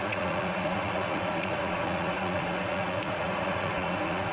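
Rotary tool fitted with a carbide burr running steadily, drilling out carbonised material from a burnt hole in a circuit board, with a few faint ticks about every second and a half.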